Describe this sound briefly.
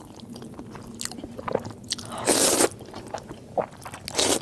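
Close-miked slurping and chewing of saucy thin instant noodles.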